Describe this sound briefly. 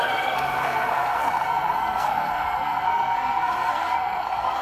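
Electric drive motor and gearbox of a radio-controlled scale Suzuki Jimny crawler whining steadily as it crawls over dirt and rocks, wavering up and down in pitch a few times with the throttle.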